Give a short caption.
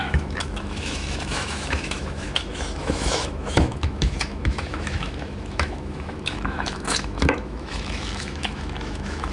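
Close-up eating sounds: biting and chewing fried chicken legs and rice, with many short irregular smacks and clicks, over a steady low hum.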